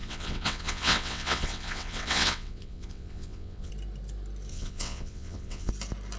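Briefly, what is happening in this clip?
A braided wire pocket saw being uncoiled and handled on a wooden table: scattered clicks, scrapes and rustles as the wire and its plastic ring handles move, over a steady low hum.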